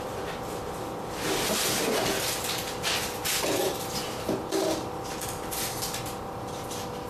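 Dog rummaging through garbage spilled on a tile floor: rustling of wrappers and clattering of cans and containers as it noses them, in several bursts with a sharp knock just before four and a half seconds in.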